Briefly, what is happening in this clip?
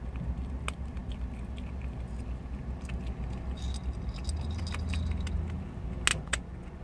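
Prairie dogs chewing hard dried chickpeas: crisp, irregular crunches and clicks, some in quick clusters, over a faint low hum.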